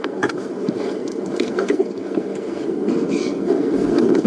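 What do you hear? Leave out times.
Many irregular sharp cracks and snaps, like branches and brush breaking, as two African elephants shove and spar through scrub, over a steady low rumble.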